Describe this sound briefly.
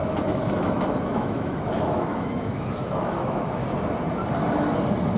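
Empty intermodal container flat wagons of a freight train rolling past at close range, a steady rolling clatter of wheels on the rails.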